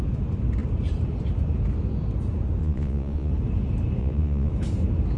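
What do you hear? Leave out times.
Shinkansen bullet train running at speed, heard from inside the cars: a loud, steady low rumble and rush.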